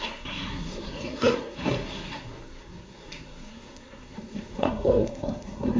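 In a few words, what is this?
pig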